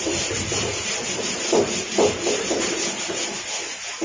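A duster wiping marker writing off a whiteboard: faint rubbing in a series of back-and-forth strokes.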